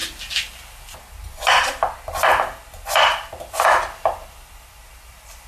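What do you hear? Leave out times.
Kitchen knife chopping pumpkin on a wooden cutting board: about six firm cuts in quick, uneven succession, after a couple of lighter knocks.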